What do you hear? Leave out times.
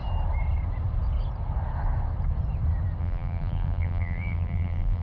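Small birds chirping in short rising and falling calls over a steady low rumble.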